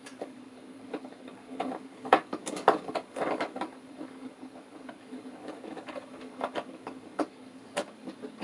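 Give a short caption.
Hands handling electrical wires at the top of a breaker panel: irregular small clicks, scrapes and rustles of wire and metal.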